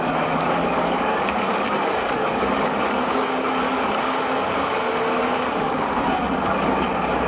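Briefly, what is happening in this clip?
Six-cylinder speedway sedan engine heard from inside the cockpit, running continuously with its revs slowly rising and falling.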